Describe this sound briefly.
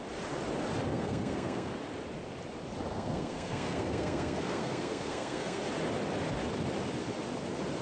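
Wind buffeting the microphone.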